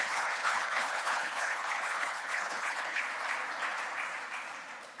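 Audience applauding: many hands clapping steadily, fading out near the end.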